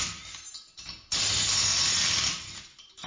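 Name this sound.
impact wrench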